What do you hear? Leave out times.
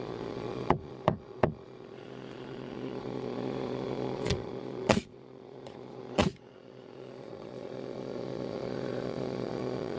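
Pneumatic framing nailer driving nails into a cedar sister joist: a string of sharp bangs, often two or three in quick succession, about twenty in all. Under them runs the steady hum of the air compressor feeding the nailer.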